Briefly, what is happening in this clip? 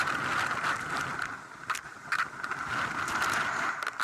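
Skis sliding fast over packed snow with wind rushing across the low-mounted camera's microphone, and sharp clicks and knocks throughout.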